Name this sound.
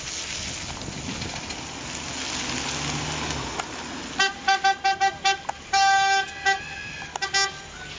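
car horn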